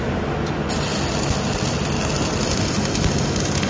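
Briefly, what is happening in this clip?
Metalworking machinery running steadily, its sound changing abruptly a few times.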